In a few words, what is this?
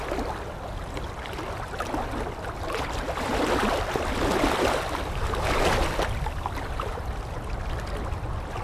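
water lapping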